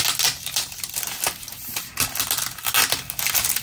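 Wax paper and a sticker sheet crinkling and rustling under the fingers as a sticker is peeled and repositioned, with irregular sharp little clicks and crackles in quick clusters.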